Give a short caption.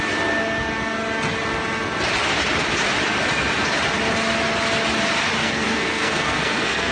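Automatic horizontal hydraulic baler for waste cartons running.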